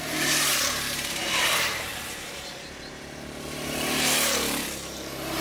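Several dirt bikes riding past on the road one after another, their engines swelling and fading in about four passes.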